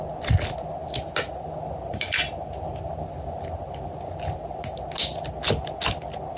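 Light clicks and taps from hands laying clay pieces onto slime in a glass dish, about ten at irregular spacing, the loudest about two seconds in and several close together in the last two seconds, over a steady low hum.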